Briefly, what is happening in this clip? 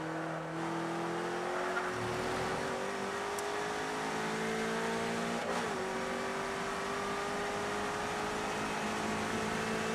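Westfield race car engine heard from the open cockpit at racing speed, climbing in pitch through the gears with a sudden drop at each upshift.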